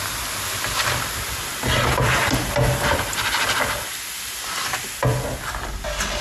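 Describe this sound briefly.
Kitchen handling noises: a slotted skimmer scraping and tapping in a pan of hot frying oil, with rustles of paper towel as fried dough balls are set to drain. Faint sizzling of the oil runs underneath, with irregular clicks and scrapes rising and falling.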